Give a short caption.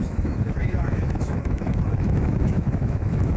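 Wind buffeting the microphone as a steady low rumble, with faint voices in the background.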